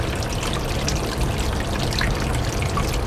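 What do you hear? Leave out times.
Water seeping from a layered rock cliff and dripping into a shallow pool: many drops pattering steadily, much like rain, over a low steady rumble.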